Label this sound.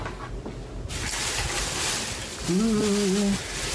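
bag rustling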